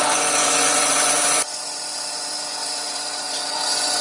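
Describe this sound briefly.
Band saw running and cutting a curve through a thick laminated wooden block: the blade hisses through the wood over the machine's steady hum, the sound growing louder as the cut bites and changing abruptly several times.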